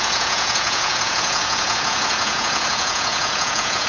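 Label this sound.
diesel engine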